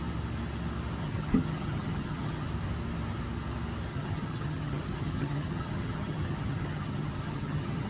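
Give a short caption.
A steady low mechanical hum, with a few faint clicks now and then.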